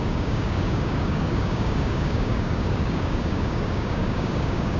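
Steady rushing noise of a fast-flowing river running below and beside a suspension footbridge, with no distinct events.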